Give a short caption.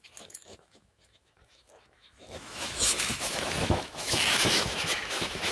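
A Maine Coon cat chewing cooked chicken close to the microphone.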